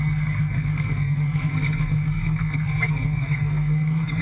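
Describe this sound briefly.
A rally car's 5.7-litre Hemi V8 running hard under load across sand, heard from inside the cockpit: a steady, loud engine drone, with the revs rising and falling a few times.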